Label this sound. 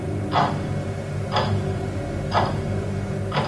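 clock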